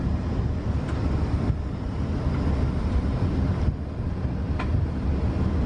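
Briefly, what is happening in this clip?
Cabin noise inside an Embraer ERJ-135 regional jet taxiing: a steady low rumble from its two rear-mounted Rolls-Royce AE 3007 turbofans at taxi power, with a faint whine and a few light clicks.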